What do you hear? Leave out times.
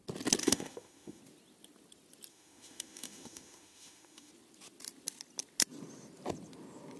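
Metal clip-type fish stringer clinking and rattling as a pike is clipped onto it, with scraping and knocks.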